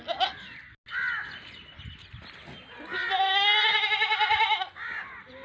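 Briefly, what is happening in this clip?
Gulabi-cross Rajanpuri goats bleating.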